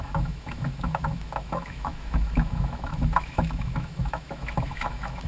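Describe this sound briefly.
Sea water sloshing and splashing against a kayak's hull, with irregular small knocks and clicks from handling on board.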